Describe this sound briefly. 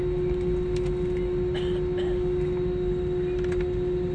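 Steady cabin drone of a jet airliner taxiing, with a constant hum tone over an even rumble. A few faint clicks come through.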